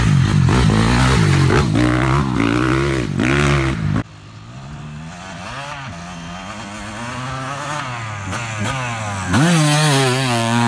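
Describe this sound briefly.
Dirt bike engine revving hard, its pitch rising and falling, in two separate clips.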